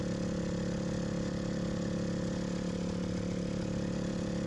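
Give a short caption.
Hirth F-23 two-stroke flat-twin engine of a Quicksilver MX Sport ultralight idling steadily at taxi power as the aircraft rolls across grass.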